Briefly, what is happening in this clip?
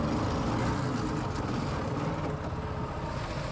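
A 212cc 6.5 hp single-cylinder four-stroke inboard engine running steadily under load, driving a surface-drive propeller that churns the water behind the boat.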